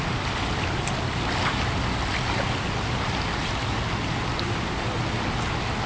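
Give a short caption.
River current rushing steadily over shallow riffles, with wind rumbling on the microphone.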